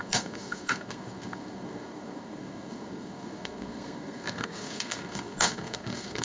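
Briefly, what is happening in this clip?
Plastic clicks and snaps as the front bezel of a Garmin StreetPilot C340 GPS is pressed by hand back onto its housing. Irregular sharp clicks.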